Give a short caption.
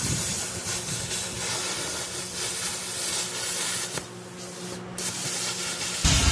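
Plasma cutter cutting steel plate: a steady hissing rush of the arc and air.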